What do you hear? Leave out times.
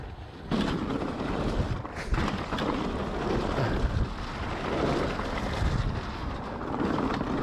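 A mountain bike riding down a trail at speed: wind rushing over the microphone and tyres rolling on the dirt, with scattered knocks and rattles from the bike.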